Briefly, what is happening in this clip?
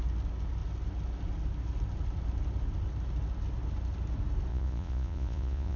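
Cargo truck's engine droning steadily, heard from inside the cab at highway speed on a wet road, with tyre and road noise.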